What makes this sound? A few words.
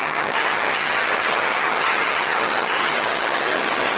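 audience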